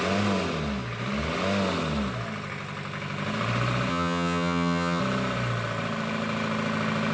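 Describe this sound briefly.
Nissan 2.5-litre four-cylinder diesel boat engine, just fitted with its injectors and bled of air, running.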